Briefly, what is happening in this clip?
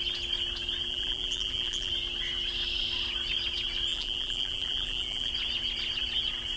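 Chorus of spring peepers, a steady shrill trilling, with occasional songbird calls over it and the low rush of a river.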